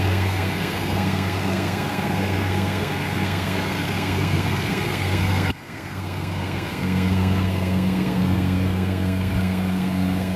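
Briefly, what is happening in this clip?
Kubota rice combine harvester's diesel engine running steadily under load as the machine cuts and threshes rice, a deep engine hum overlaid with the clatter of the cutting and threshing machinery.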